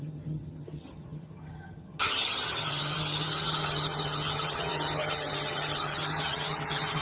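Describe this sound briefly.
A few small knocks.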